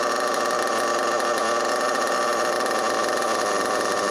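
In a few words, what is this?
nitro engine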